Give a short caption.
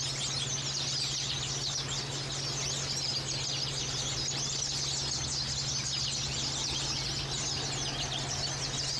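Many white-eyes (pleci, Zosterops) chirping and twittering at once in a dense, unbroken chorus of high notes, with a steady low hum underneath.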